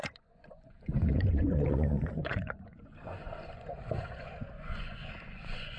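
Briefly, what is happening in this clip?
Underwater sound of a diver breathing through a regulator.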